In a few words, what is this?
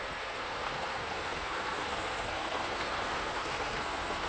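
water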